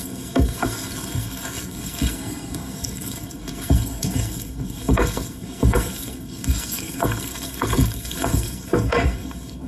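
Wooden spoon stirring a thick, wet dressing mixture in a stainless steel mixing bowl. The mixture squelches softly under irregular knocks and scrapes of the spoon against the bowl, with the loudest knock near the end.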